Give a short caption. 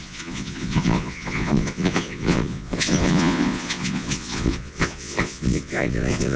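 Irregular clicks and knocks of handling and clatter.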